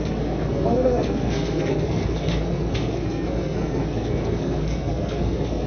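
Wheat cleaning and grading machine (fan and sieve type) running steadily: a constant mechanical hum and rattle from its shaking sieve deck, with wheat grains ticking as they slide down the chutes and spill into the basins.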